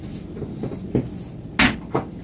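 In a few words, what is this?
knock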